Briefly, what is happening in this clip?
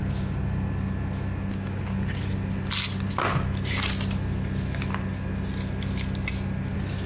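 Cardboard packaging and paper inserts being handled.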